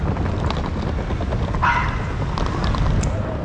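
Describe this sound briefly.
Steady low rumble of city street noise.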